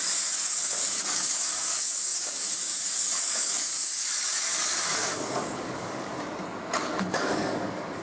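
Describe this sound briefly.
Fiber laser cutting head cutting 1 mm copper sheet.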